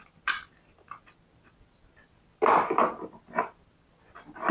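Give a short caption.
Scattered plastic clicks and knocks as a capsule adapter is handled and a Kotlie 5-in-1 capsule coffee machine's top lid is opened and shut.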